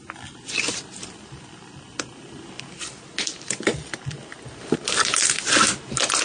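Thick silver slime being stretched and then pressed by hand in a glass bowl, making sticky crackling and popping. The pops are scattered at first, then come in a dense crackling run for the last couple of seconds.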